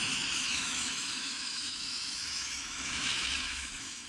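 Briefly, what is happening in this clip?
Wind rushing over a moving camera's microphone, with the hiss of edges carving and sliding on packed snow that swells and fades with each turn.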